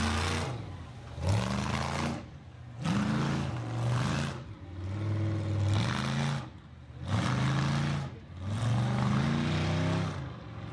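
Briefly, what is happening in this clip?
Mega truck's engine revved hard in about seven repeated bursts, each a climbing pitch that falls away between throttle stabs.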